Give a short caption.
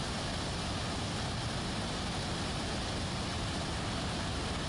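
Mountain torrent rushing over boulders.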